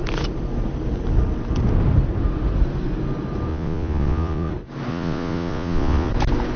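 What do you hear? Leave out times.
Wind buffeting the microphone over the steady rush of fast, turbulent river current, with a few faint clicks.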